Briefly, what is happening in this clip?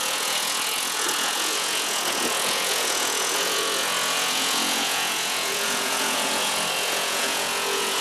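Pneumatic air chisel hammering through the steel lid of a 55-gallon drum as it cuts around the rim.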